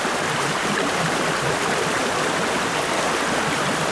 Les bruissements de l'eau de L'Ire rivière qui coule au fond d'une combe dans les Bauges, tout près de la cabane n°4 du Festival des cabanes.